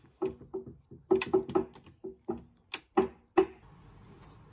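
Building work: about a dozen sharp, irregular knocks, each with a brief ringing tone, followed after about three and a half seconds by a steady low hiss.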